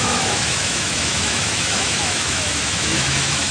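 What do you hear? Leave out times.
Steady outdoor rushing noise with a low rumble, the kind wind makes on a phone microphone, with faint distant voices now and then.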